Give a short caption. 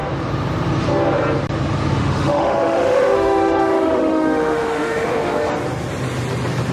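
Diesel freight locomotive's air horn sounding a chord in blasts.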